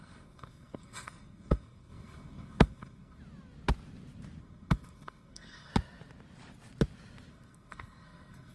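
A series of sharp thuds at an even pace, about one a second, six in a row, from roughly one and a half to six and a half seconds in.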